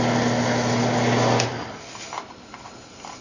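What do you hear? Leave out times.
General wood lathe running with a steady hum while sandpaper rubs against the spinning wooden dish held in a jam chuck.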